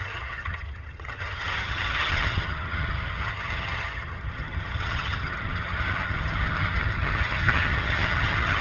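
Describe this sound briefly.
Skis hissing and scraping over snow during a fast downhill run, with wind rushing over the microphone.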